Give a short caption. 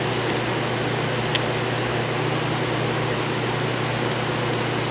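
Steady mechanical hum with a rushing air noise, and a few faint ticks scattered through.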